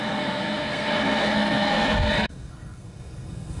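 A mains electrical appliance drawing about 5.6 amps AC runs with a steady whirr, rising slightly in level. It cuts off abruptly about two and a half seconds in, leaving faint room tone.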